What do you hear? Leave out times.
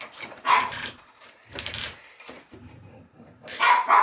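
A dog barking repeatedly: a dozen or so sharp barks in irregular clusters.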